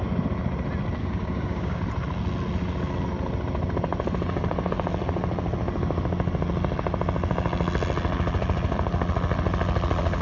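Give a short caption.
Low-flying helicopter approaching, its rotor beat fast and steady, growing louder as it comes closer.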